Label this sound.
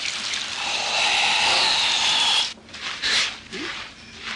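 hair washing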